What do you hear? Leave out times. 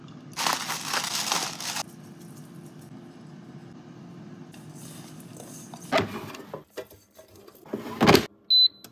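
Kitchen cooking sounds.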